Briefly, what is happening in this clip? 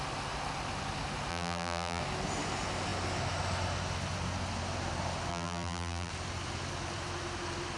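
Steady rush of flowing river water.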